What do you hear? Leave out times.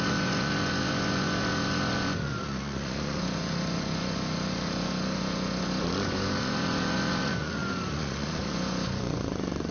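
Yanmar G900is inverter generator's small four-stroke engine pull-started with its new recoil rope. It catches at once and runs steadily at high speed.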